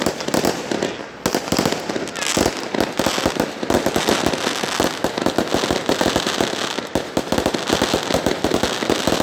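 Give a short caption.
Aerial fireworks going off in a continuous barrage.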